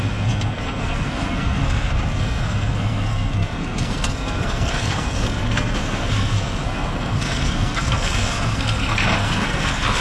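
Sportfishing boat's engine running with a steady low hum, with wind and sea noise over it.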